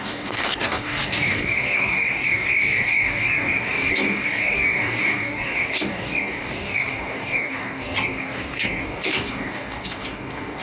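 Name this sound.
hand tools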